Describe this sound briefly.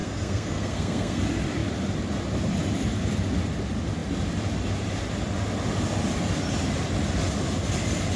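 Loaded rail train rolling by, steel wheels running steadily over the track with a clickety-clack and some wheel squeal.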